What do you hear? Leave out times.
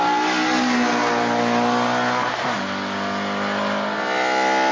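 An Opel Kadett C hillclimb race car's engine at full throttle, loud and revving hard. Its pitch climbs and falls back again and again as the car drives up the course.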